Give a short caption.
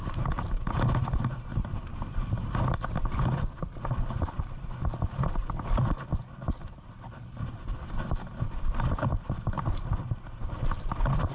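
Mountain bike riding fast down a dirt singletrack: tyres rolling over dirt and the bike rattling and knocking over bumps, with a steady rushing noise underneath.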